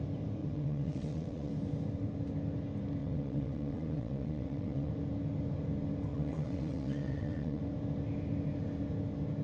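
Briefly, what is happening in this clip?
Steady machinery hum heard inside a tower crane cab.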